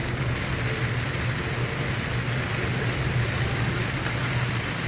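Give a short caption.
Heavy rain beating on a car and wet road noise, heard from inside the moving car's cabin, over a steady low engine hum.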